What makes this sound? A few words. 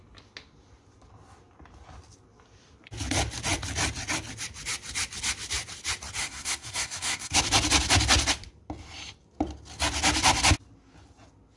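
knife chopping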